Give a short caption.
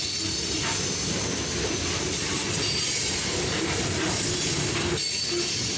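Covered hopper cars of a freight train rolling past close by: a steady rumble of steel wheels on rail, with thin high-pitched wheel squeal coming and going and an occasional knock as trucks pass.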